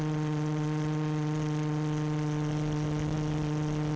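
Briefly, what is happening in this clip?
Multicopter's DJI E600 motors and propellers droning at a steady pitch, with small wobbles as the throttle shifts.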